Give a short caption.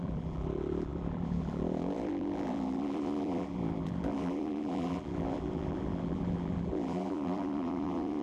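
Dirt bike engine ridden hard on a trail, its pitch rising and falling again and again as the rider accelerates, shifts and backs off.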